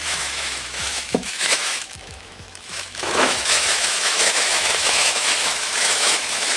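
A towel rustling softly as it is pulled away, then a thin plastic bag crinkling and rustling loudly from about two and a half seconds in as hands unwrap a laptop battery from it.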